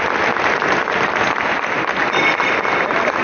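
A crowd of onlookers applauding, many hands clapping at once without a break.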